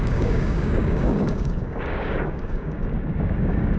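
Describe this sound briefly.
Vehicle driving along a road: a steady low rumble of road and wind noise.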